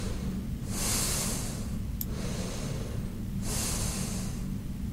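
A man's breathing close to the microphone: two soft breaths about three seconds apart, over a steady low hum.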